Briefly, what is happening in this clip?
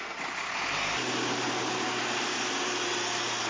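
Hino diesel trucks climbing a steep grade, engines running hard under heavy load.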